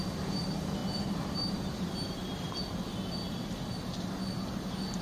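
Diesel-hauled train approaching out of sight: a steady low engine drone that swells about a third of half a second in and keeps growing slowly louder.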